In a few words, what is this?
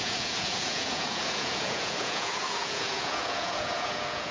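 train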